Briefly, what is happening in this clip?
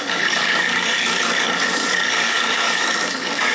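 Motorized coconut grater running steadily, its spinning head rasping the meat out of a coconut half held against it.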